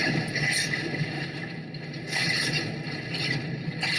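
Hurricane wind gusting in loud surges that ease off and come back, with a sudden gust about two seconds in and stronger gusts again near the end.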